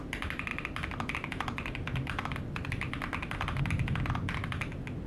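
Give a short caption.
Fast, continuous typing on the Louise, an Alice-layout mechanical keyboard with a forged carbon fibre plate, Holy Boba tactile switches and PBTfans Twist PBT keycaps.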